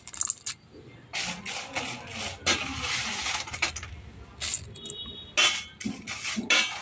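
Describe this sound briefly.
Dry Maggi instant noodle cakes being broken up by hand and dropped into a nonstick wok of hot spiced water: irregular crackling and rustling.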